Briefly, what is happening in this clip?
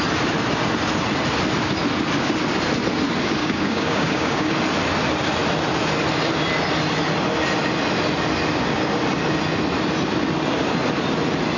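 Loaded auto-rack freight cars of a BNSF train rolling past: a steady, unbroken rumble of steel wheels on the rails.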